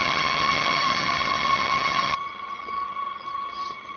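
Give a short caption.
Boeing B-52H Stratofortress's eight TF33 turbofan engines running at taxi power, a loud rushing noise with a steady high whine.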